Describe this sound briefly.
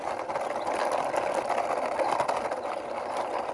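Plastic wheels of a toy truck rolling steadily over rough concrete as it is pushed by hand: a continuous gritty rattle.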